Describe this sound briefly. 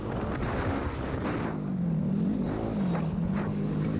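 Suzuki RM-Z four-stroke motocross bike engine heard from the rider's helmet, its revs rising and falling over and over as the throttle is opened and shut through the track's corners and straights.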